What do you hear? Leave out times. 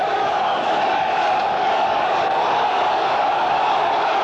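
Large indoor crowd of spectators at a boxing match: many voices shouting at once, a steady, unbroken din.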